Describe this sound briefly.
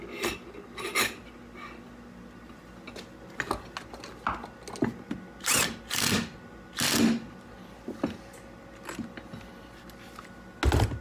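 Metal fork parts and tools handled on a workbench: a scatter of clanks, clicks and scrapes.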